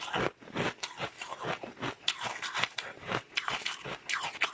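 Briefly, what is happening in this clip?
Close-up biting and chewing of a hard pink flower-shaped treat: a dense run of crisp crunches and crackles, with louder bites now and then.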